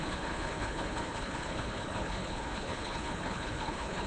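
Steady background hiss from the recording microphone, with a faint hum underneath; nothing starts or stops.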